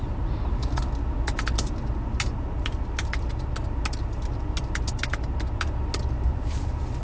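Keyboard keystrokes: short, sharp clicks in uneven runs as terminal commands are typed, over a steady low hum.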